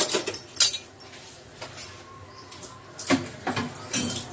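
Kitchen clatter: a few sharp clinks and knocks of metal pots and utensils, some at the start and a few more after about three seconds.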